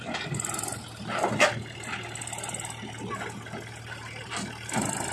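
Mahindra 295 DI Turbo tractor's diesel engine running steadily as it tows a trailer loaded with mud, with a few knocks and rattles, the sharpest about one and a half seconds in.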